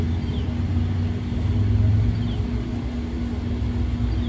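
Steady low mechanical rumble with a constant hum, like vehicle traffic. A northern cardinal sings faintly over it, short falling whistles repeated about once a second.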